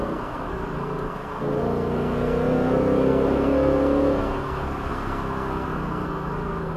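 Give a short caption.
A vehicle's engine under way, revving up and easing off again and again, each pull rising in pitch, with short breaks between the pulls, over steady road noise.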